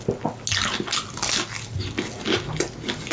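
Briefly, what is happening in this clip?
Close-miked chewing and biting of a crispy hash brown patty topped with melted stretchy cheese: irregular crunches and wet mouth clicks throughout.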